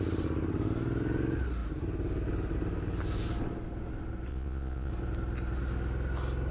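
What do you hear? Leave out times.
Motorcycle engine running while being ridden.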